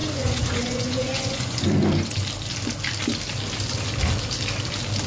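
Chicken pieces frying in a pan of hot oil: a steady sizzle with small scattered pops. About one and a half seconds in comes one short, loud, low thud.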